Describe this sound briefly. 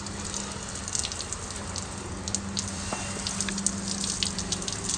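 Water spraying or running from a hose, an even hiss with many small crackles and ticks, over a steady low hum that breaks off now and then.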